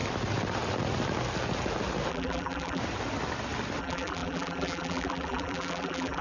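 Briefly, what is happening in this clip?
Heavy rain pouring steadily.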